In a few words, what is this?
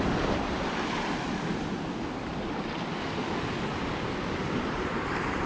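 ocean waves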